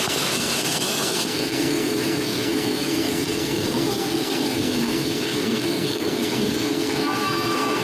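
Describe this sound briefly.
Thinly sliced beef sizzling in a stainless-steel pot on an induction hob, with chopsticks clicking against the metal as it is turned.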